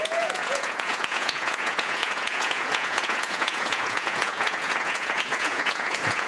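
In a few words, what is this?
audience applause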